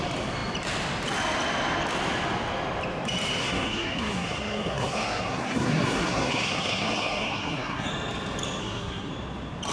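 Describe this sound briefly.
Badminton doubles play in a large hall: repeated sharp racket strikes on the shuttlecock, short high squeaks of court shoes on the floor, and players' voices from several courts, all with hall echo.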